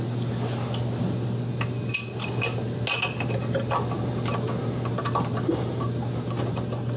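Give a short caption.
Irregular light metal clicks and clinks as a thread-locked camshaft sprocket bolt and tools are handled and the bolt is threaded into the sprocket.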